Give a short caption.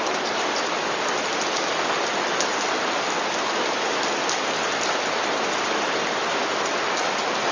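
Steady gentle rain falling, an even hiss with many small drop ticks throughout.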